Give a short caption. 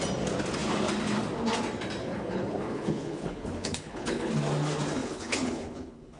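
Metro station noise with a train running, a few sharp clicks from the elevator buttons, and the Schindler hydraulic elevator's doors sliding.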